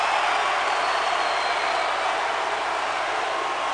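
Large arena crowd cheering, a steady wall of noise that holds at one level throughout.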